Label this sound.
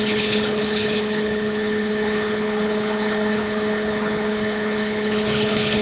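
wood lathe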